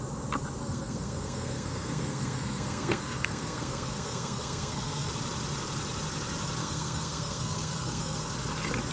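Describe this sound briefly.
Diesel locomotive approaching from far off: a low, steady engine drone that grows gradually louder.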